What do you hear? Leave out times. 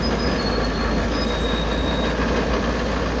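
A tractor-drawn silage trailer unloading: its moving floor pushes chopped silage out through the raised rear hatch. The machinery and engine run steadily, with short high squeaks coming and going over the low rumble.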